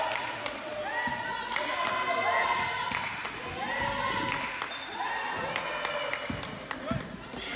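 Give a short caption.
Basketball being dribbled and bouncing on a sports-hall floor during play, with voices calling and talking almost throughout, echoing in the large hall.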